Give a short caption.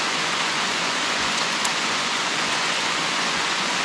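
Steady rain falling on the leaves of a forest, an even hiss with no breaks.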